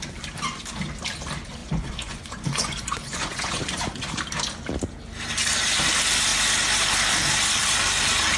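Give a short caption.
Kitchen tap running into a stainless steel sink while cabbage leaves are rinsed in a plastic bowl under it. Light knocks and rustling of the leaves and bowl come first.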